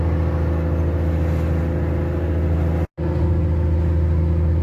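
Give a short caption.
Outrigger passenger boat's engine running steadily under way, a deep even drone at constant pitch.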